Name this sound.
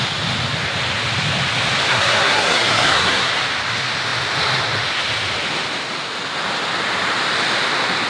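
ocean waves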